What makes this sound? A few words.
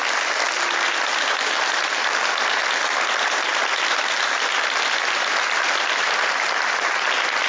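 applause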